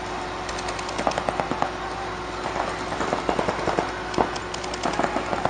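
Paintball markers firing in rapid strings of sharp pops, starting about a second in and continuing in dense bursts.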